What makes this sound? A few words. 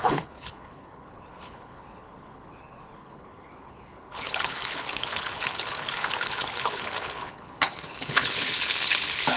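frying food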